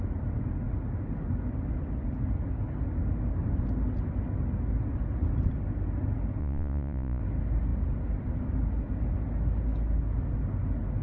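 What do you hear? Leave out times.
Steady road and engine noise of a car driving, heard from inside its cabin: a low drone over tyre rumble.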